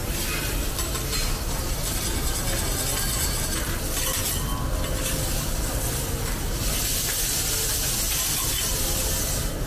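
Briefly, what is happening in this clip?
Beef sizzling on a hot teppanyaki steel griddle while metal spatulas scrape, tap and flip it, giving many sharp clicks over a steady hiss.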